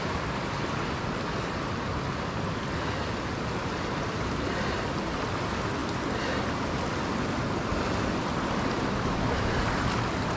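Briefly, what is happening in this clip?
Steady rushing noise.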